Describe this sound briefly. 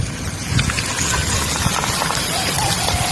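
Breaded kangkong (water spinach) leaves frying in hot oil in a wok, a steady sizzle with fine crackles.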